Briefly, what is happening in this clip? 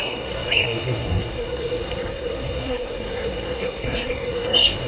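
Wild birds calling around a bush waterhole.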